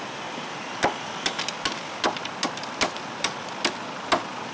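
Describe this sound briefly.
Machete chopping bamboo.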